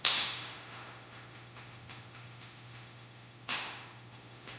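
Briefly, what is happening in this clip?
Handling noise from a large textured sheet being pressed and smoothed by hand.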